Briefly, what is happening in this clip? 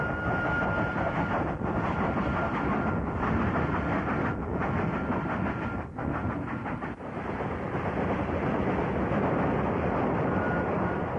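A steam locomotive and its train running past, with a dense rush of exhaust and steady rail clatter.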